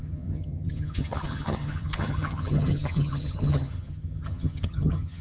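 A hooked rainbow trout splashing at the surface of shallow water at the shoreline as it is drawn in and netted: irregular splashes, loudest about two and a half seconds in, with a last one a little after five seconds.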